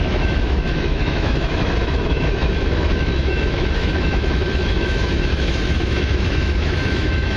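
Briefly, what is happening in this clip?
Freight cars of a long mixed freight train rolling steadily past a level crossing. A continuous rumble of wheels on rail is joined by a faint steady high-pitched tone.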